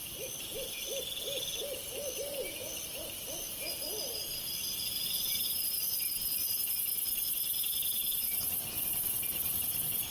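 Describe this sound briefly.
Night insects chirping in steady, regular high-pitched pulses.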